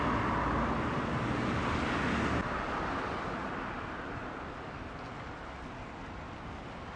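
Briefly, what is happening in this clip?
Road traffic noise, a steady rushing that swells and fades as vehicles pass.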